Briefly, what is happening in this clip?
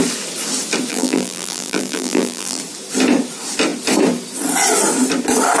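Perforated steel ladle stirring semolina in a kadai as it roasts in ghee.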